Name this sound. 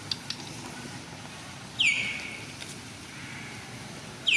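bird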